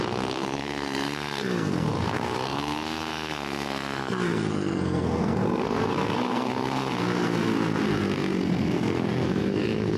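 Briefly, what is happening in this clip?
Several flat-track racing motorcycles' engines revving as the pack laps a short dirt oval, with engine pitch repeatedly rising and falling and the bikes overlapping one another.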